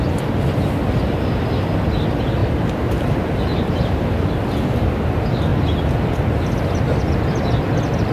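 Outdoor background noise: a steady low rumble, with faint, short high chirps scattered over it.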